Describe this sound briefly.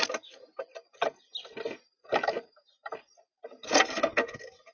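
Irregular clusters of sharp clicks and taps at a bird feeder: birds pecking at seed and scrabbling on the feeder, with short pauses between flurries.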